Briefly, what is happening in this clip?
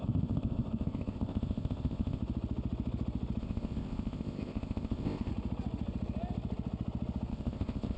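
Dirt bike engine running steadily at low trail speed, heard from on the bike being ridden.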